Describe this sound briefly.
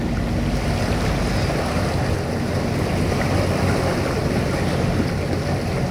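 The twin diesel engines of the lake passenger ship MS Graf Zeppelin humming steadily over churning water as it pulls away from the quay.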